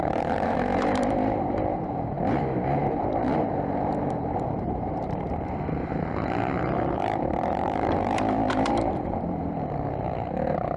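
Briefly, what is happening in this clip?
Motocross bike engine revving up and down through the gears while the bike is ridden hard on a dirt track, heard loud and close from a camera mounted on the bike. Short clattering knocks come through here and there.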